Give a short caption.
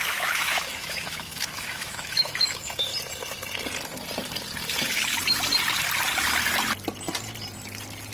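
Water running and splashing into a stainless steel bowl as fresh greens are washed by hand at an outdoor tap.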